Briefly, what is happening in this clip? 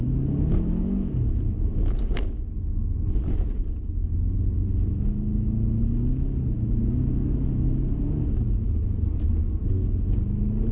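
Subaru Impreza STi's turbocharged flat-four engine heard from inside the cabin, revving up and dropping back again and again as the car is driven hard on an ice track.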